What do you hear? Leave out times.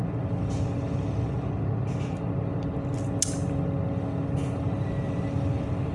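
Steady low drone of a ship's engines heard from inside the passenger cabin, with a few held tones in the hum and occasional short knocks and clicks.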